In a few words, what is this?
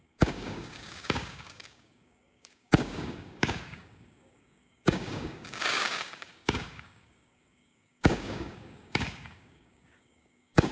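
fireworks cake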